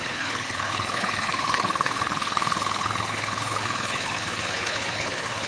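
A small engine running steadily with a fast, even pulse, a little louder about one and a half to two and a half seconds in, and a few short chirps near the start.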